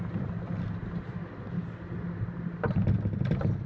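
Subway train running, heard from inside the front car: a steady low hum of motors and wheels on the rails, with a quick run of clacks from the wheels over the track about three seconds in.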